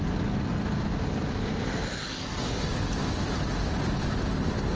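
Steady engine drone with wind and road noise from a vehicle travelling at speed, easing slightly for a moment about two seconds in.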